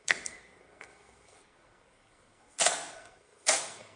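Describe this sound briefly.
Hand-tool work on a rusty steel axe head on a wooden bench: short runs of fast rhythmic strokes and scraping on the metal.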